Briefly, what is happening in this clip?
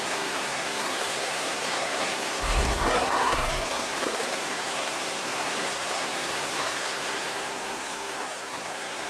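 Steady rushing of a mountain creek and small waterfall cascading over boulders.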